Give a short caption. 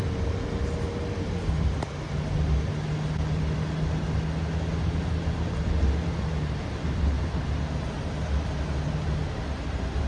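A car driving along a road, heard from inside: a steady low rumble of engine and tyres with a faint steady hum.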